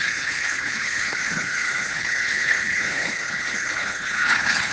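Small electric motor of a battery-powered toy locomotive whirring steadily as it runs along wooden track, with a few faint clicks.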